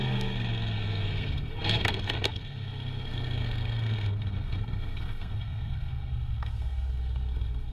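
Audi RS6 exhaust, fitted with a Fi valvetronic cat-back and catless downpipe, heard at the tailpipe while the car is driven. The engine note falls at first, a short burst of crackles comes about one and a half seconds in, and then it settles into a steady low drone.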